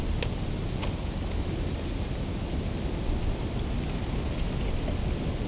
Berlin Wall of Sound, BMX point Pechsteinstrasse 080909
Berlin, Germany